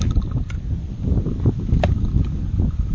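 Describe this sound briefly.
Wind buffeting a body-worn camera's microphone, an uneven low rumble, with scattered light clicks and knocks and footsteps on pavement.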